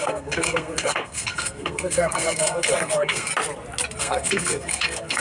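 Irregular clicks, taps and scrapes of a long knife working through a large scaled Indian salmon on a wooden chopping block.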